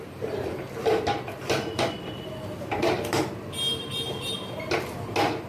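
A metal ladle scraping and knocking against a metal kadhai as thick, stiff semolina dough is stirred and gathered, giving irregular clanks about once a second.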